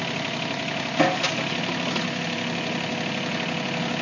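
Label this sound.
excavator engine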